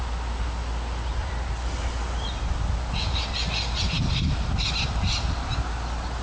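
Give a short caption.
Wild birds calling in several short bursts of rapid, high, repeated notes, some with a warbling rise and fall in pitch.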